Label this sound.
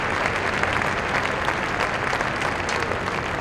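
crowd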